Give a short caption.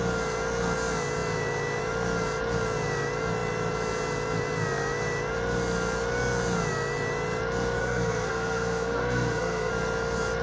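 Small 140-watt Parkside bench disc sander running steadily under light load, its motor whine wavering slightly in pitch, with a soft hiss as an epoxy resin piece is sanded on a fine 5000-grit disc.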